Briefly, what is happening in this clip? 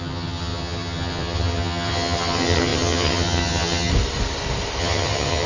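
Several small kart engines running on the track.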